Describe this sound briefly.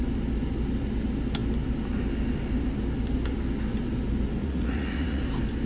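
A steady low rumble of background noise, with a few faint, scattered clicks from a lock pick working the pins inside an ABS Avocet euro cylinder.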